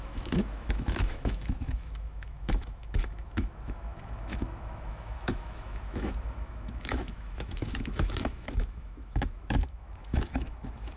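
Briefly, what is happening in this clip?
Cardboard parcel being opened by hand.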